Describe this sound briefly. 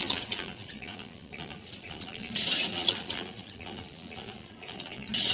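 Automatic wire cutting, stripping and crimping machine cycling.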